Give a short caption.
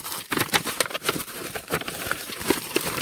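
Plastic packaging bags and bubble wrap crinkling and rustling in uneven bouts as small items are handled and wrapped by hand, with stretches of tearing sounds.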